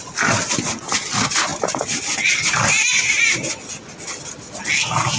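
A cat yowling in protest as a dog wrestles it: a wavering cry about two and a half seconds in and again near the end, among short scuffling sounds.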